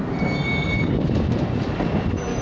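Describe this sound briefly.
Train wheels rumbling along the rails at slow speed.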